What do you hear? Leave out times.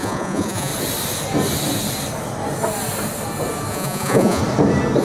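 Steam train running along the track, with hissing steam that swells and fades and the rumble and squeal of its wheels.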